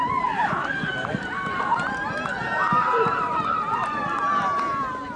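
A group of girls' voices talking and calling out over one another at once, high-pitched and continuous, with no single voice standing out.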